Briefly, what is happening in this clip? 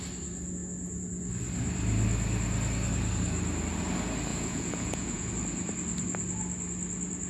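Crickets trilling steadily at a high pitch, over a steady low hum.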